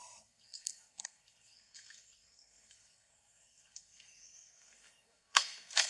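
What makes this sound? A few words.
rustling leaves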